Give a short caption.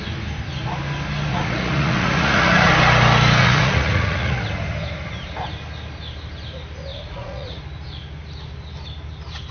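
Chickens clucking off and on, with small birds chirping rapidly over a low steady hum.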